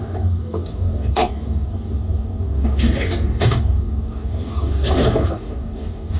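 Turntable at the end of a record side, its tonearm lifting from the run-out groove and swinging back to its rest: a few scattered mechanical clicks and clunks over a faint low hum.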